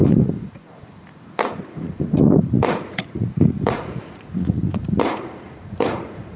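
A string of loud bangs with short echoing tails, spaced irregularly, like gunshots from other lanes at an outdoor range. Two sharp metallic clicks come through as well, one about three seconds in and one near the end as the revolver is lifted.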